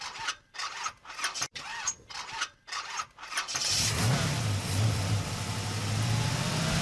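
Car engine being cranked by the starter in a steady pulsing rhythm, catching about four seconds in and settling into a steady running hum.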